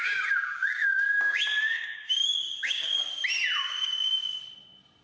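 High whistle-like tones, several at once: a series of notes that start sharply and glide down in pitch, then a long held high tone that fades away near the end.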